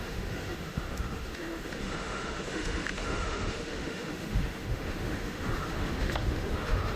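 Mountain bike descending a dirt downhill trail: steady tyre rumble and wind buffeting on the microphone, with scattered sharp clicks and knocks from the bike rattling over rough ground.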